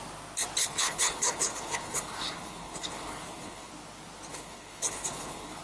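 Pencil scratching on sketchbook paper: a quick run of about eight short strokes, some four a second, then two more strokes near the end.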